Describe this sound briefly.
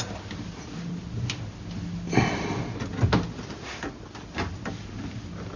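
Light handling knocks and clicks of a metal kitchen tap's swivel spout being worked back onto the tap body, a few scattered taps over faint rustling.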